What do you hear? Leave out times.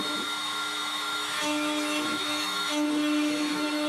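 Shapeoko CNC router milling a wavy relief into wood.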